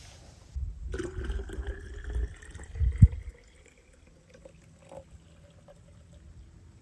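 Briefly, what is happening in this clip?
Hot water poured from a camping pot into a wide-mouth plastic water bottle, the trickle rising in pitch as the bottle fills. A couple of knocks from handling the pot and bottle.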